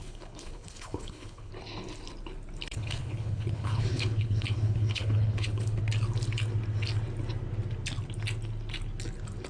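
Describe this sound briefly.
Close-miked eating by hand: fingers squishing rice into oily mutton curry, and chewing with many small wet clicks and smacks.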